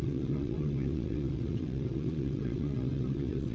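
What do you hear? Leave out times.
Airliner cabin noise in flight: a steady, loud drone of jet engines and airflow heard from inside the passenger cabin, with no change in level.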